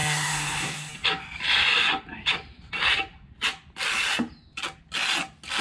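A steady machine hum cuts off about a second in. Then comes a hand abrasive pad rubbing the edge of a porcelain tile in rasping strokes, about two a second, to smooth the cut edge.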